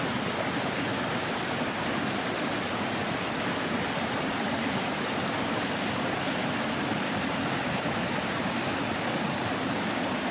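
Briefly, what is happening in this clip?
Rain-fed floodwater in a normally dry rambla, rushing and cascading over rocks and boulders: a loud, steady rush of water.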